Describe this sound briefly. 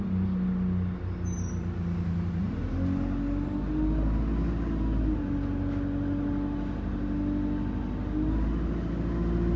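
Bus diesel engine heard from inside the passenger cabin, running at a low steady note in slow traffic.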